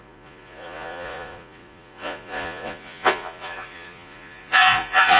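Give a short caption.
Small stainless-steel ultrasonic cleaner being handled: scattered light clicks and metal clinks.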